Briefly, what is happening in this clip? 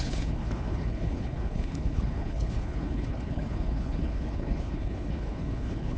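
A steady low rumble of background noise.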